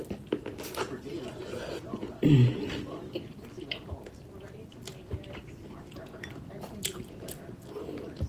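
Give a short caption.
Close-miked biting and chewing of boiled corn on the cob: crunching kernels, wet mouth clicks and lip smacks, with a couple of short hums of enjoyment.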